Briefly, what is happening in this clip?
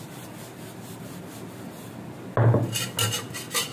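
Wooden rolling pin rolling out paratha dough on a floured stone slab: a soft, repeated rubbing stroke.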